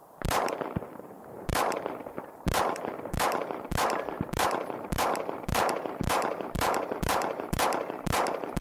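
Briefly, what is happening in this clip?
ZRO Delta FKS-9 9mm Glock-clone pistol firing a magazine in steady slow fire.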